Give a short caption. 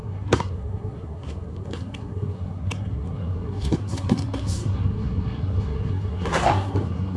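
Rabbits moving about on foam floor mats and wooden hideouts.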